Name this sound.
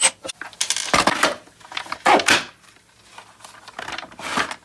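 plastic toolbox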